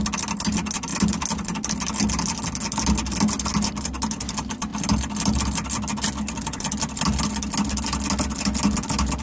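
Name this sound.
power tool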